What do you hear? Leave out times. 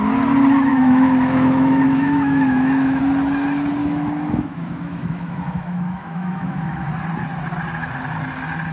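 Stock car engines racing round an oval track, their pitch falling and rising as the cars ease off and accelerate.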